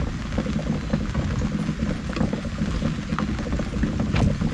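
Light rain pattering, many small scattered ticks over a soft steady hiss, with one sharper knock about four seconds in.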